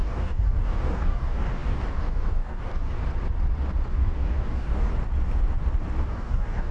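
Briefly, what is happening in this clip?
City street traffic: road vehicles driving past with a steady rumble of engines and tyres.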